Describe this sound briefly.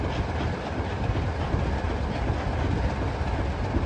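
Trains at a station platform: a steady low rumble.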